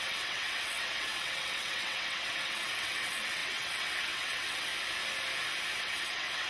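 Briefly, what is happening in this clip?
Pneumatic air motor driving a split-frame clamshell pipe cutter as its tool bit cuts into a steel pipe.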